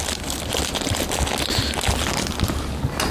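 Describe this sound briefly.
Plastic hot-dog package crinkling and rustling as it is opened by hand, with scattered light clicks and taps.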